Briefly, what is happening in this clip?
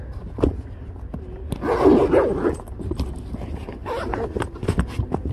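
Zippers on a soft-sided fabric suitcase being pulled open in several separate zips, with knocks and clicks as the bag is handled.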